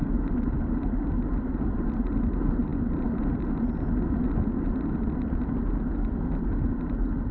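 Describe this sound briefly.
Steady wind rush and road noise on a bike-mounted camera's microphone, with a road bicycle riding at about 45 km/h. The sound holds an even level, heaviest in the low rumble.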